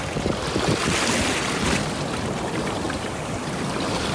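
Wind buffeting the microphone over the wash of open sea water against a boat, a steady rushing noise with a few stronger gusts in the first two seconds.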